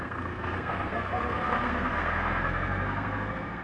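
Outdoor background noise with the steady low hum of a vehicle engine running and faint voices, fading out near the end.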